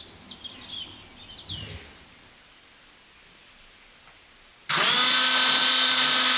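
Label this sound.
hand mixer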